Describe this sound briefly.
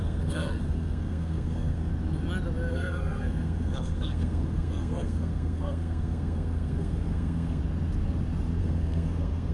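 Motorcycle engine running at a steady cruise, a constant low hum with wind and road noise over it.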